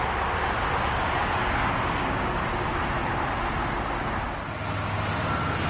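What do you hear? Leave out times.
Steady motor-vehicle noise: a low engine hum under a broad rush like road traffic.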